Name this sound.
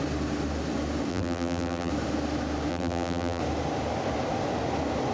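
train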